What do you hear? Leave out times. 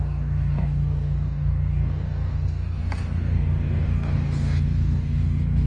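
High-pressure drain jetter's engine running at a steady pace, a constant low hum, with a few light clicks from the hose over it.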